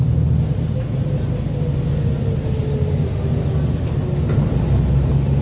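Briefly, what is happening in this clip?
Volvo B7TL double-decker bus heard from inside the saloon: its diesel engine runs steadily under way, with a transmission whine that rises and falls as the bus speeds up and slows.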